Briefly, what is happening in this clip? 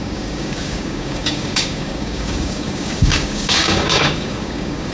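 Objects clinking and knocking against a metal pail as it is handled.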